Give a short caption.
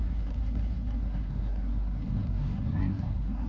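A 4x4's engine running at low speed, heard from inside the cab as a steady low rumble, with occasional knocks and rattles as the vehicle bumps over a rough, rutted track.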